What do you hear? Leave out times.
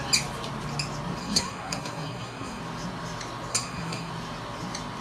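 Marker pen squeaking and tapping in short, separate strokes as it writes on a plastic-covered paper chart, over a faint steady hum.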